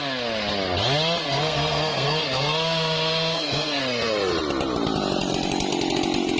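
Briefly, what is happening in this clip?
Large Stihl chainsaw at full throttle, cutting through a thick trembesi log, its engine note wavering as it bogs and recovers under load.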